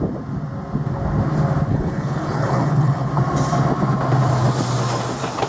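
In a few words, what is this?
train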